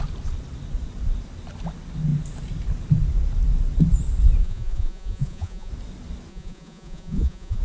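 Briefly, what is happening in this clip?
Movement on a bass boat's deck while an angler sets the hook and brings in a small bass.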